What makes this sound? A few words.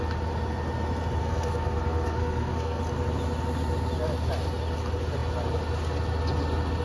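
garbage truck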